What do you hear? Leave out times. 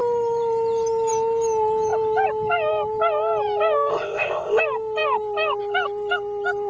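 Six-week-old German Shepherd puppies howling along with a person's long, steady, low howled note.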